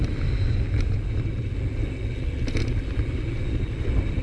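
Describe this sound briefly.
Mountain bike descending a dirt trail: wind buffeting the bike-mounted microphone with a steady low rumble from the tyres rolling over dirt, and scattered clicks and knocks from the bike over bumps.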